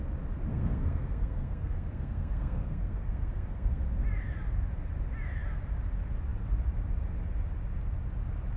Molo, Punto Franco Nord, Trieste, Italy - train nearby